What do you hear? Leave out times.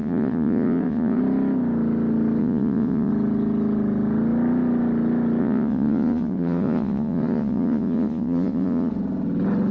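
Can-Am Renegade 1000 XMR ATV's V-twin engine, through an aftermarket SLG exhaust, running under the rider's throttle on a mud trail. The engine note rises and falls as the throttle is worked.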